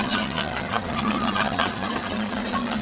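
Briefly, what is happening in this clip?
Diesel engine of heavy earthmoving machinery running steadily.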